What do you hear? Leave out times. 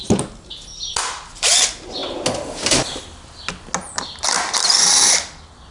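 Impact driver spinning out the 8 mm screws that hold a GY6 scooter engine's cooling fan, in several short bursts.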